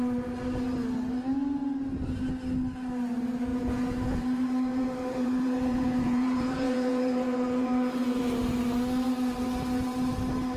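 Steady whine of an electric motor running at a constant speed, its pitch dipping briefly about one and a half seconds in and again near the end.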